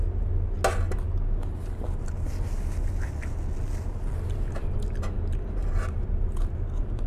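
Wooden chopsticks knocking and scraping in a small bowl of sauce, with one sharp clack about a second in, then light scattered clicks and taps, and a bite into crisp lettuce near the end. A steady low hum runs underneath.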